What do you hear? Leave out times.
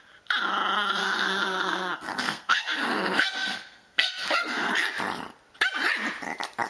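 Pomeranian growling in a run of long, drawn-out bouts with short gaps between them, the first few growls shorter and choppier.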